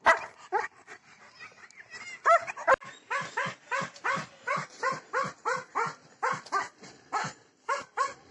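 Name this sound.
dog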